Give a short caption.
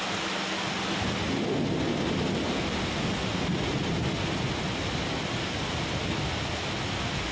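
Thunderstorm.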